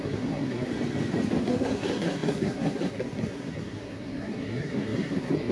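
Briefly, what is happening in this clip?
CSX freight train's tank cars and covered hoppers rolling past at speed: a steady rumble with rapid clickety-clack of steel wheels over the rail joints, the loudness swelling and easing in slow waves as the cars go by.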